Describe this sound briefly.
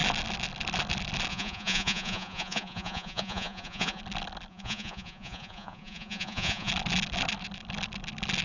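Mountain bike riding fast down a rough, rocky trail: a loud, constant rattle and rumble of tyres and frame over stones.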